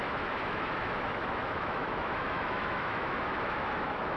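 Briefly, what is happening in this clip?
Wind rush and the whine of a small electric RC plane's motor and propeller, heard from the plane's own onboard camera in flight.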